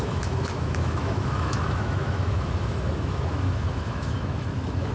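Steady rumble of street traffic, motorbikes and scooters going by on the road, with a few light clicks in the first couple of seconds.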